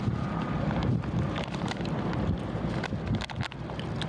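Wind buffeting the microphone, a steady low rumble, with a few short light clicks scattered through it.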